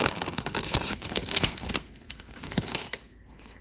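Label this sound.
wrapper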